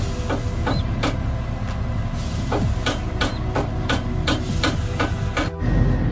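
Hammer striking steel in a quick irregular series of sharp metal-on-metal blows, two or three a second, over the steady drone of a running diesel engine. Near the end the hammering stops and a louder low diesel engine rumble takes over.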